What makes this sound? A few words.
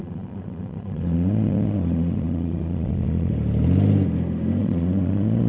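motorcycle exhaust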